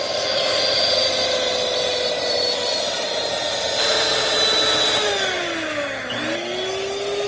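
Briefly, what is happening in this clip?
Dash DCSM250BK compact stand mixer's electric motor running with a steady whine.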